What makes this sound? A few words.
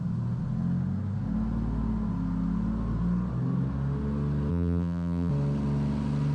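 car engine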